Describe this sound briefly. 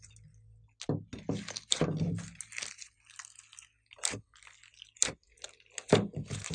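Hands squishing and folding glossy slime mixed with clay and glitter: irregular sticky crackles and wet pops, with a few sharper snaps.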